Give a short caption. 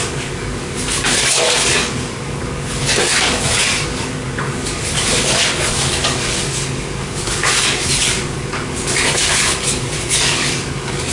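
Playing cards being handled.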